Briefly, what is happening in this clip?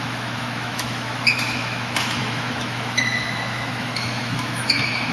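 Badminton rally: sharp racket-on-shuttlecock hits and short squeaks of shoes on the court mat.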